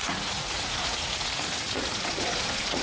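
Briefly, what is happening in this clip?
Potato-salad croquettes frying in hot oil in a pan: a steady sizzle, with a few light clicks as a spoon turns them.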